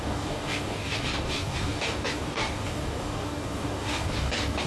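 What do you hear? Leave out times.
Juggling balls slapping into the hands as they are caught: short runs of quick catches in the three-ball 441 pattern.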